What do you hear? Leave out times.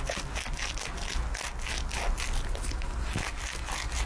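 Fingers scrubbing shampoo lather through wet hair, close up.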